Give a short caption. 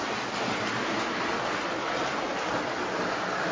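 Postwar Lionel O-gauge toy trains running on three-rail tinplate track: a steady clattering rumble of wheels and motor.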